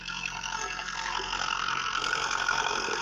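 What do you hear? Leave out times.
Wooden fishing boat's engine running steadily under way, over the rush of water and wind.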